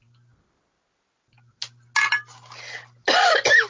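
A woman coughing a few times, starting about halfway in, with the two hardest coughs close together near the end; she puts the cough down to her asthma being bad today.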